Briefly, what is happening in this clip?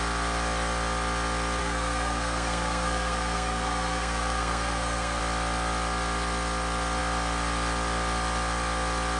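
A machine running steadily with a loud constant hum and hiss, pulsing quickly and evenly, with no change in speed or level.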